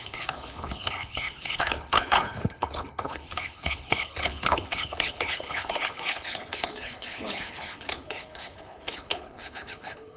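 A utensil stirring and beating egg and sugar in a mixing bowl for cake batter, clinking and scraping rapidly against the bowl, stopping shortly before the end.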